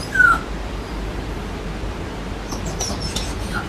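Miniature pinscher whining: a short, high falling whimper about half a second in and more short whimpers near the end, with faint high squeaks between. This is the whining of a dog left home alone with separation anxiety.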